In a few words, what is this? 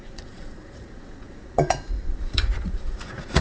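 stand mixer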